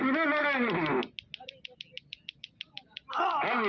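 A voice calling out for about a second. Then comes a quick, even run of sharp high ticks, about seven a second, for nearly two seconds. The voice starts again near the end.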